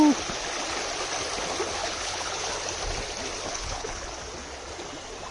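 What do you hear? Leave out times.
Steady rush of flowing stream water.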